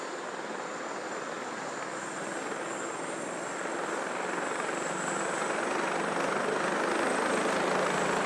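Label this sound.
helicopter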